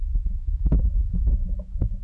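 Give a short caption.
Low rumble on the microphone that rises and falls unevenly.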